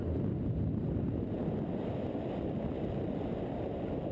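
Loud, steady rush of wind buffeting the microphone of a camera on a paraglider in flight.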